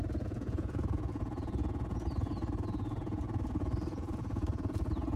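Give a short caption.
Smudge pot orchard heater burning waste motor oil, its pulsing combustion making a steady, rapid, fluttering low rumble (the 'chloof' of the burner).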